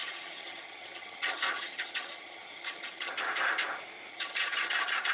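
Scratchy rubbing and rapid clicking from handling the plastic frame and insect screen of a Fantastic Fan roof vent while it is being worked loose. It comes in short spells from about a second in and grows louder and denser near the end.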